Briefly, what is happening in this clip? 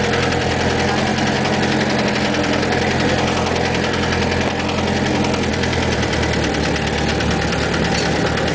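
Engine of a Mercedes-star-badged off-road vehicle running steadily as it drives over sand, heard from inside the cab.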